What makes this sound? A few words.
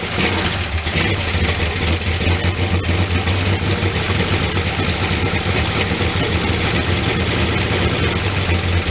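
car engine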